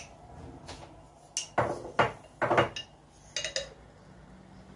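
Kitchen clatter: a few separate knocks and clinks of dishes and utensils being handled on the counter, the loudest cluster about one and a half to two and a half seconds in.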